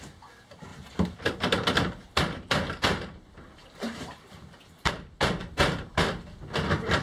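Irregular series of knocks and clunks as the pedal boat's crankshaft is shaken by hand in its bearing holder, checking the bearing for play. The knocks start about half a second in.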